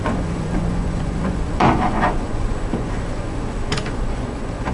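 Plastic clicks and clatter as the lamp cartridge access panel comes off the back of a rear projection TV. There is one loud clack about two seconds in with a few quick rattles after it, then a sharper click about two seconds later.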